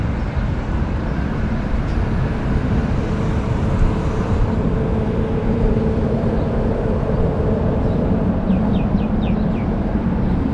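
City street traffic: a steady rumble of road traffic with the hum of passing vehicle engines, one growing louder near the end. About nine seconds in, a quick run of four or five short high chirps.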